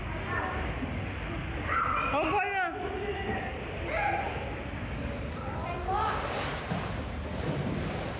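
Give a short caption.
Water splashing and sloshing in a swimming pool as children swim and play, with children's voices throughout.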